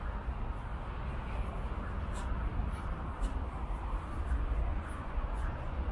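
Steady outdoor background noise: a low rumble under a hiss, typical of distant city traffic, with a few brief faint high ticks.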